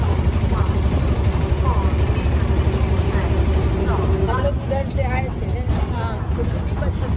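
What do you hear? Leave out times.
Auto-rickshaw engine running with a steady low drone as it drives, heard from inside the open passenger compartment.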